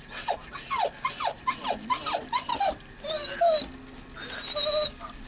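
Litter of 24-day-old German Shorthaired Pointer puppies whimpering and squealing as they crowd around shared food pans: a quick run of short falling squeaks, about three a second, then a few longer whines near the end.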